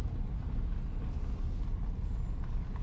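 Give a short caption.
Steady low rumble of a vehicle driving slowly, engine and road noise heard from inside the cab.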